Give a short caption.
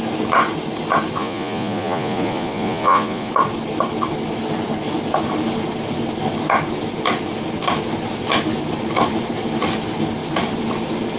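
Kitchen knife slicing chili peppers on a wooden cutting board.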